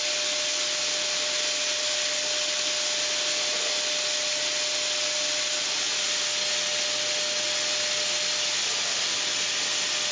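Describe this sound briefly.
Dirt Devil Power Reach multi-cyclonic bagless canister vacuum running steadily, its floor nozzle worked over carpet.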